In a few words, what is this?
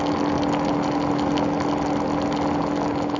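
boiling water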